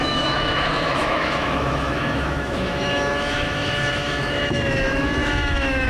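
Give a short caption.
The model jet turbine of a King Cat RC jet whines as it flies overhead, its pitch rising and falling several times.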